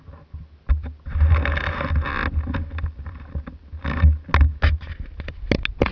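Handling noise on a bike-mounted action camera: a low rubbing rumble as the camera is swivelled round on its mount, then several sharp clicks and taps as fingers grip the camera housing.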